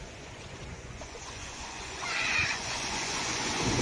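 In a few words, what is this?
ocean waves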